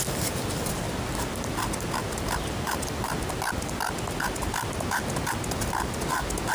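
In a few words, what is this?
ferro rod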